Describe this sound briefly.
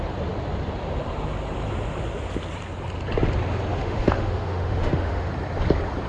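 Water sloshing and swishing around the legs of someone wading through shallow water, over a steady low hum, with occasional short sharp clicks.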